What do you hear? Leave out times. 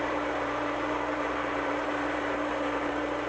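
Electric irrigation-type water pump running steadily with a constant hum, held on by its pressure switch while it is being primed, with water and air rushing through it.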